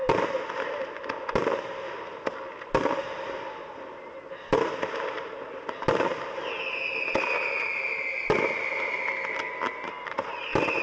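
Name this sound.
fireworks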